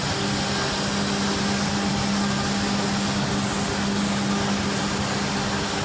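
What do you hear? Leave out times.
A 4-axis CNC router running as its spindle head swings and tilts over a curved panel.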